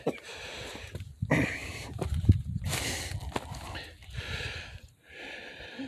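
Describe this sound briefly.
Hard breathing close to the microphone, in repeated hissy breaths with short gaps, mixed with footsteps crunching over dry leaves and loose rocks.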